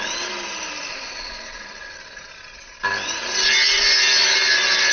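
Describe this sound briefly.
Electric power saw cutting wood in two long runs, with a short stop between them; the motor's whine can be heard falling as it runs down after the first cut.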